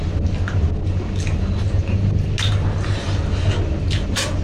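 Eating by hand: fingers squishing rice and pork leg on plates and chewing, with small ticks and two sharper clicks, about two and a half and four and a half seconds in, over a steady low hum.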